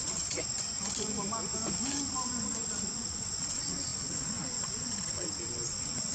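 Steady, high-pitched drone of an insect chorus, with a faint low murmur beneath and a few small ticks.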